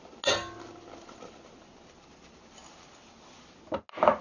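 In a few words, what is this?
mixing bowl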